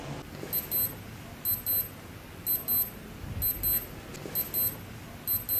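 Wristwatch wake-up alarm beeping: short, high-pitched double beeps repeating about once a second, starting about half a second in.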